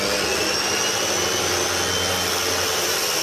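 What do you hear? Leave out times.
Angle-grinder-driven spindle sander switched on and running with a high whine that dips in pitch and recovers.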